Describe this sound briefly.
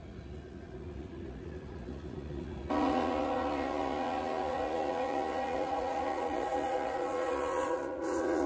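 Diesel freight locomotive air horn sounding a chord of several notes: two long blasts.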